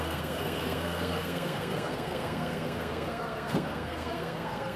Sevilla, Provinz Sevilla, Spanien - Sevilla - Calle San Luis - people standing in a line
In the narrow street Calle San Luis during the white night. People standing and talking in a line to access the church. The sounds of voices and traffic passing by.
international city sounds - topographic field recordings and social ambiences
Sevilla, Spain, 8 October, ~21:00